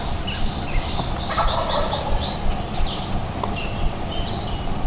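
A wild turkey gobbler gobbling once, about one and a half seconds in, with small songbirds chirping throughout.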